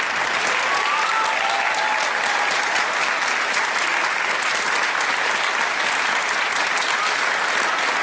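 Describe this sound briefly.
Auditorium audience applauding steadily after a string orchestra piece, with a few cheers and whoops rising above the clapping now and then.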